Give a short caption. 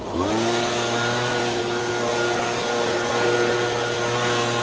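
Small two-stroke handheld leaf blower running at full throttle, easing off and coming back up several times.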